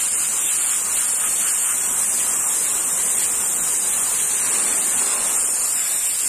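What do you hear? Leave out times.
Airbrush spraying paint.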